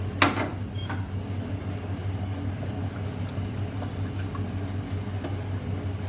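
A metal spoon stirring milk in a steel pot, with one sharp clink against the pot a little under half a second in and faint light taps after, over a steady low hum.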